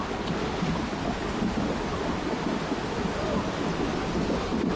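Wind buffeting an action camera's microphone as a steady low rumble, over water rushing down an open water-slide chute.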